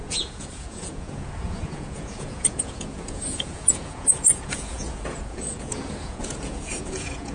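Handling noise from a die-cast toy helicopter turned in the fingers: faint scratching and rubbing, with a handful of sharp little clicks of plastic and metal parts near the middle.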